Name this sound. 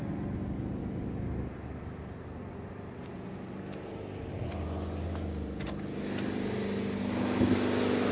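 fire truck engine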